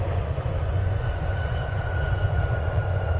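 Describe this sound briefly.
Boeing 737-900ER's CFM56-7B turbofan engines as the airliner comes in over the runway, touches down and rolls out.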